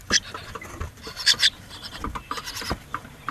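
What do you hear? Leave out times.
Scratching and rustling inside a cloth-lined cardboard box as two common myna chicks are fed with a thin stick. It is an irregular run of short, sharp scrapes and taps.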